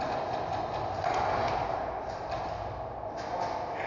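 Airsoft guns firing in a large echoing hall: an irregular string of sharp pops and clicks, a few a second, with a louder crack about a second in and another near the end.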